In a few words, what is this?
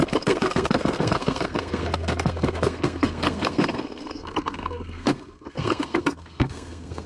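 food pellets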